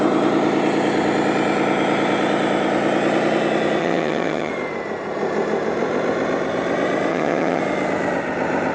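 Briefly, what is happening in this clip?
Engine sound of an RC model Komatsu WA600-6 wheel loader, revving up and settling back several times as it works.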